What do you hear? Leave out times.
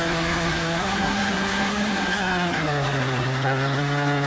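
FLGB F4 single-seater race car's engine under way, heard from the car itself over a steady rushing hiss.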